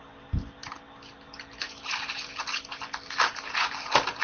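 Baseball cards and their pack wrapper being handled: a single knock about half a second in, then quick crackling and rustling for the last few seconds.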